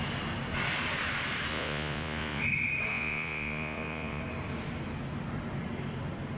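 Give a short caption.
Ball hockey game in a large echoing arena.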